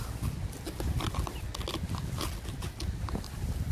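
Phone being handled and set down in snow: irregular crunching and clicking of snow and the handset, over a low handling rumble, with one sharper click about three seconds in.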